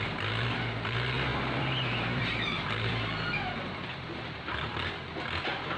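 Farm tractor engine running under hydraulic load as its rear-mounted crane grabber lifts a clawful of oil palm fruit bunches up over a trailer, the revs rising and easing, with a few short knocks.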